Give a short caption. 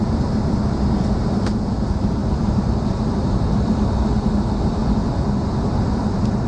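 Steady cabin noise of an Airbus A330 airliner in flight, heard from a window seat: a constant low rumble of engines and rushing air, with a hum and a thin hiss above it.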